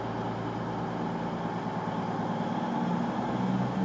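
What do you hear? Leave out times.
CrossCountry Class 220 Voyager diesel multiple unit pulling away under power.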